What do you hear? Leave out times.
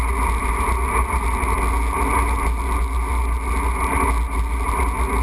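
Steady wind rush buffeting the microphone of a handlebar-mounted camera on a moving road bicycle, a deep low rumble over the hiss of tyres on pavement.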